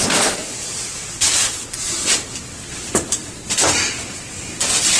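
Tissue paper and plastic wrapping rustling and crinkling in several short bursts as clothing is pulled out of a cardboard box.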